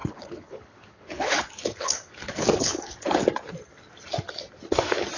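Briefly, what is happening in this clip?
A new handbag being handled while its short metal chain strap is fitted.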